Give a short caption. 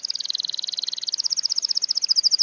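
Domestic canary (Belgian canary) singing.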